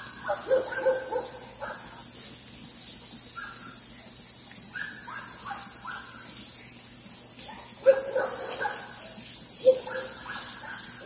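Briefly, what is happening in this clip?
Countryside dusk ambience.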